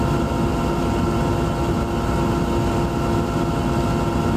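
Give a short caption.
Steady aircraft engine drone heard from inside the cabin: a constant rumble with several unchanging hum tones over it.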